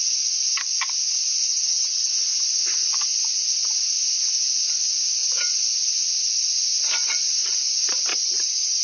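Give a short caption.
Steady high-pitched insect chorus of a hot summer day, with scattered light clicks and clinks of small metal alcohol-stove burners and lids being set down and picked up on a stainless steel heat-shield table.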